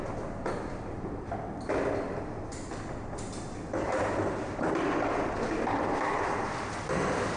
八事 名古屋 CSquare 鐘
20 June 2010, 20:22